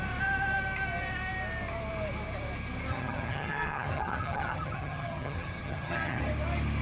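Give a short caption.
Diesel engine of a fire appliance running steadily at constant speed, a low hum.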